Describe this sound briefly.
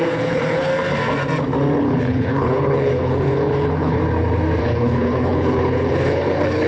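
A field of Hornet-class four-cylinder compact cars racing on a dirt oval. Several engines are heard at once, their pitch rising and falling as they accelerate out of the turns and lift going into them.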